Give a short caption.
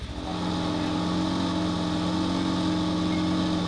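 Fire engine's engine idling.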